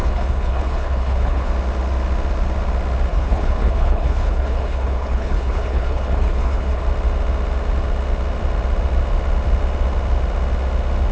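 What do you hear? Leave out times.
Škoda Octavia II with the 1.9 TDI four-cylinder diesel driving at a steady speed, heard from a camera mounted on top of the car: a steady low rumble of wind and road noise, with a faint steady engine hum.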